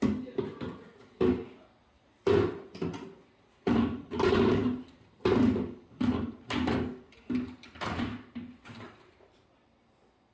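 Plastic bucket dragged and scraped across a hardwood floor in a run of short scrapes, about one a second, stopping shortly before the end.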